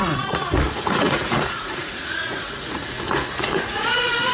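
Metal spoon scooping cake batter from a plastic mixing bowl, with a few light knocks and scrapes, over a steady hiss that sets in with a thump about a second in. A child's voice is heard briefly near the end.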